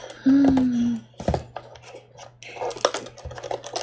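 Typing on a computer keyboard, a run of quick key clicks, after a short hummed vocal sound from the typist about half a second in.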